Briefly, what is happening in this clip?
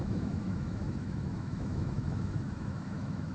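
Four radial engines of a B-24 Liberator running as it taxis.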